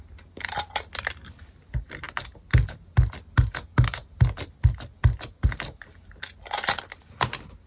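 Cling rubber stamps on a clear acrylic block being handled on a craft cutting mat: light rustling and scraping, then a run of about eight quick taps, two or three a second, and more scraping near the end.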